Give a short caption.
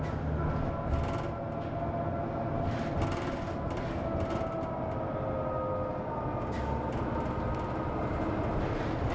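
Inside a 2002 Neoplan AN440LF transit bus under way: its Cummins ISL straight-six diesel and Allison B400R automatic transmission running, with a steady low rumble and several faint whining tones that drift slowly up and down in pitch. Frequent sharp rattles and knocks from the body and fittings sound over it.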